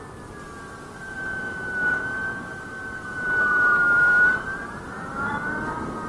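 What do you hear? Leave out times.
Zero SR electric motorcycle's electric motor whining while riding.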